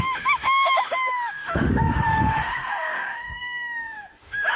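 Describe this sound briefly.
Many gamefowl roosters crowing across the yard, their calls overlapping one after another.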